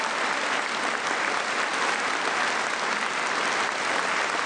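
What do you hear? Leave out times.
A large concert audience and the orchestra on stage applauding, a dense, steady clapping that holds at one level throughout.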